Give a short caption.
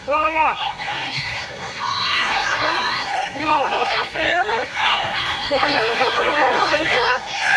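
Children cheering and shouting together after a goal: many high voices overlapping.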